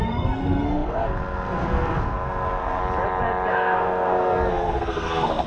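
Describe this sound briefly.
A racing moped's engine running at high, steady revs as it comes up to and passes the finish line, its pitch sinking slightly as it goes by, over voices and low rumbling noise.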